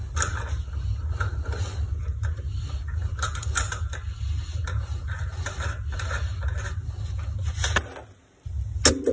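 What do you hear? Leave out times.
Small metal clinks and rattles of torch hoses and brass fittings being handled and swapped.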